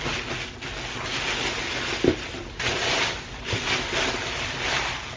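Thin plastic shopping bag rustling and crinkling while it is handled and something is taken out of it, with a soft knock a little over two seconds in.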